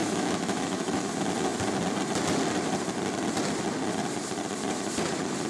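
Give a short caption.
Massed fireworks rockets being set off: a dense, steady rush of launching rockets and crackle, with no single bang standing out.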